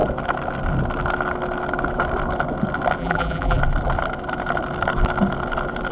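Underwater sound picked up by a GoPro hanging in the water under a boat: a low muffled rumble with a steady hum and scattered faint clicks.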